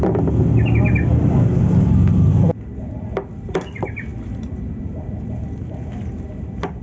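A loud, steady low rumble that stops abruptly about two and a half seconds in; a small bird chirps in quick runs of about four notes, twice. Scattered sharp clicks and knocks sound throughout.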